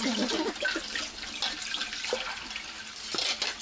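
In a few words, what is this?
scrubbing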